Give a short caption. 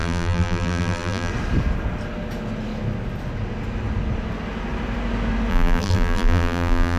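Glass bottles and jars crashing and shattering as a wheelie bin of glass is tipped into the rear hopper of a Terberg refuse lorry.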